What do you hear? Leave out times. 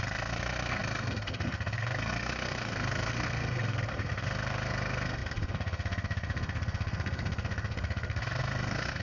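Quad bike (ATV) engine running under load as it climbs over rocks, its revs rising and falling.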